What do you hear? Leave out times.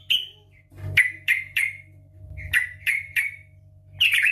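Yellow-vented bulbul singing loudly and continuously.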